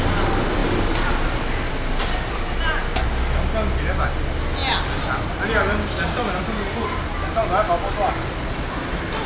新大慶黃昏市場, Taichung City - walking in the Evening market
walking in the Evening market, Traffic sound